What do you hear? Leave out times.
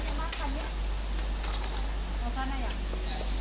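Shop ambience.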